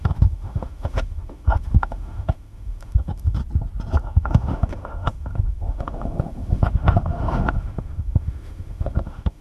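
Handling noise of a person getting up from a wooden piano bench and moving about the room: irregular knocks, thumps and rustles with footsteps, one sharp knock standing out about one and a half seconds in.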